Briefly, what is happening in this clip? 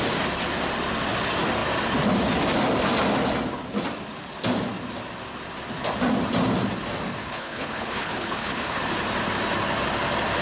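Peterbilt 310 garbage truck's diesel engine running hard to drive the Amrep front loader's hydraulics as the arms dump a dumpster over the cab and lower it.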